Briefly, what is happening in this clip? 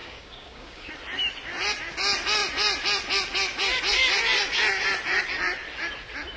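Ducks calling: a few faint high peeps.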